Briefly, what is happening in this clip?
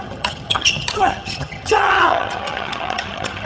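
Table tennis rallies: the celluloid ball clicks off paddles and the table in quick, irregular strokes.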